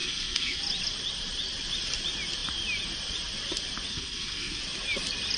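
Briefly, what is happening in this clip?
Insects buzzing steadily.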